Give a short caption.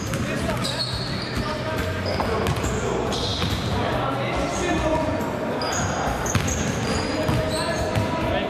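Several basketballs bouncing on a wooden sports-hall floor during dribbling drills, many sharp bounces overlapping, with indistinct voices throughout.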